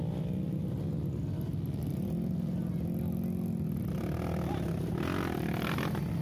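Trail motorcycle engine running steadily, with a short rev about two and a half seconds in.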